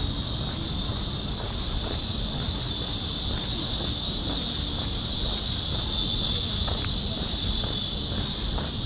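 A steady chorus of insects, a continuous high-pitched shrill hum, over a low outdoor rumble, with a few faint ticks.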